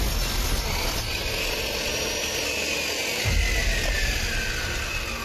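Compound miter saw cutting through an aluminium profile, then its blade winding down, the whine falling steadily in pitch over the last few seconds. Two deep thuds come at the start and about three seconds in.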